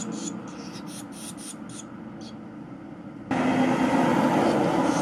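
Barn swallow nestlings begging with rapid high chirps, about four or five a second, as a parent feeds them at the nest; the chirping dies away about halfway through. A steady low background rumble runs underneath and turns suddenly louder near the end.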